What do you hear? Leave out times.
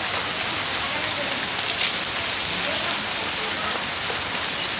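Steady, even hiss with a few faint ticks scattered through it.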